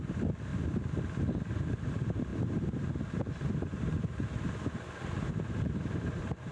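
Loud, uneven low rumble of air buffeting the microphone.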